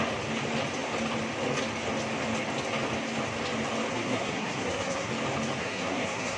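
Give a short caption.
Heavy rain pouring down steadily, with water streaming off the edge of a roof.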